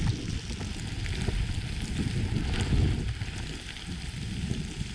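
Wind from a snowstorm buffeting the microphone in uneven, rumbling gusts.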